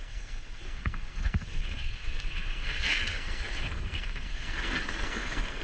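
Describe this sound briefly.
Wind rumbling on the camera microphone with a few faint clicks.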